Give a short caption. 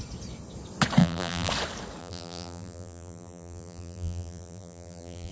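A mandubí released back into the creek.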